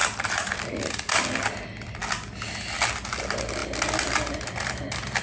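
A 2x2 Rubik's cube being turned by hand during a solve: its plastic layers click quickly and irregularly, several clicks a second.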